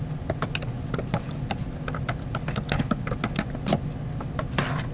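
Computer keyboard keys clicking in an irregular run of keystrokes as a password is typed.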